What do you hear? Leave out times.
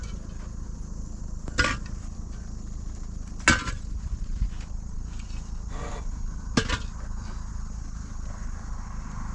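Hollow concrete blocks and stones being handled and set in place.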